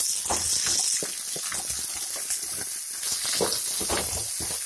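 Chopped aloe vera pods frying in hot mustard oil in a kadhai, sizzling loudest in the first second, while a wooden spatula stirs them with repeated scrapes and knocks against the pan.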